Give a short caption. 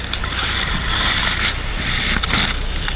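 Underwater sound picked up by a Water Wolf fishing-line camera in the water.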